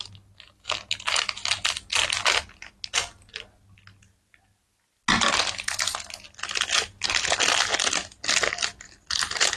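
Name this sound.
candy wrapper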